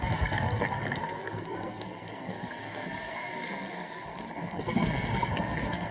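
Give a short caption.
A scuba diver breathing through a regulator underwater.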